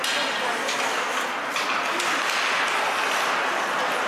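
Ice hockey game sound in an arena: a steady din of spectator chatter and skating, with a couple of sharp knocks from the play, one just after the start and another a little before halfway.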